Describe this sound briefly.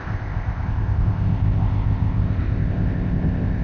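Car on the move: a steady low road and engine rumble.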